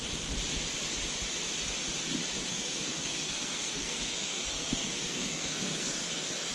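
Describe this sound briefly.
Steady rush of a shallow river running over stones.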